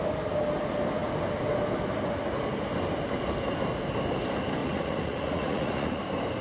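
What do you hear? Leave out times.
Gatwick Express Class 387 Electrostar electric multiple unit running past on the track below: steady wheel-on-rail noise with a motor whine that slowly falls in pitch.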